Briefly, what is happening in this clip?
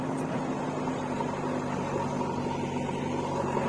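Diesel engines of a JCB 3DX backhoe loader and a tractor running at a steady speed.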